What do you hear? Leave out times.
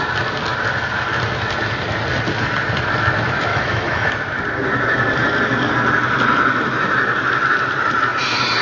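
Hornby A4 model locomotive running with its Howes DCC sound decoder playing steam locomotive sound through a small speaker in the tender, mixed with the model's running noise on the track.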